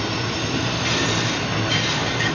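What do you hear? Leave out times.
Double-stack container freight train rolling steadily past, its steel wheels running on the rails, with thin high squealing tones that come and go.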